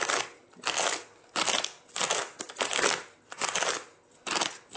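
Flat edge of a wood chisel scraping back and forth across the rough bottom of a cut-out in a black bead-foam case insert, smoothing it. About eight or nine short scraping strokes, roughly two a second.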